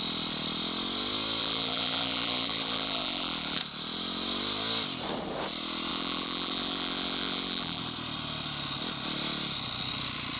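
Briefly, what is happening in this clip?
Honda CRF250X's single-cylinder four-stroke engine running on the move, its revs rising and falling with the throttle.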